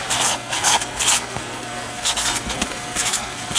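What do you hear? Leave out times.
Writing on a lecture board: a long, irregular run of quick scratching strokes and taps, over a steady hum.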